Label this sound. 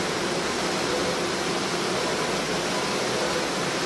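drilling machine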